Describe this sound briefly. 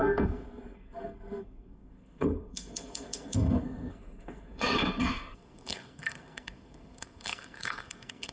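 Kitchen prep sounds: clatter and knocks.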